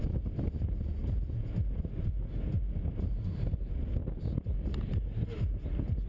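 Road and engine noise inside the cabin of a moving Volkswagen Saveiro pickup: a steady, loud low rumble.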